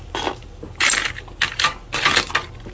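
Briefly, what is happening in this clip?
Metal tongs picking food out of an air fryer basket lined with parchment paper: a string of irregular scrapes and paper crinkles with clicks of the tongs.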